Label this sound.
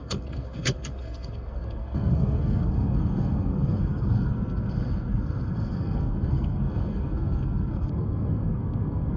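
car interior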